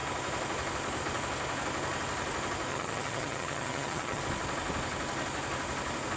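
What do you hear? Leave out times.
Bus engine idling steadily.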